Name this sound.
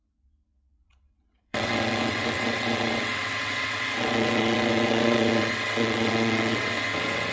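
power tool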